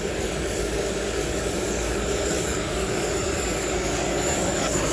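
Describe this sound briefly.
Steady rushing noise of a handheld nozzle tool jetting at sawdust charcoal briquettes to light them.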